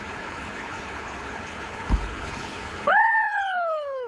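A single dull thud about halfway through, as the gymnast lands her dismount on the mat. Then, near the end, a loud, long, high-pitched "woo" cheer that rises briefly and glides down in pitch.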